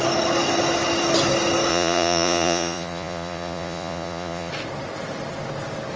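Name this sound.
lathe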